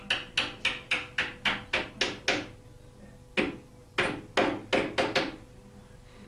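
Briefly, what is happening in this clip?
Small cross-pein hammer tapping a metal lock fitting into a wooden door.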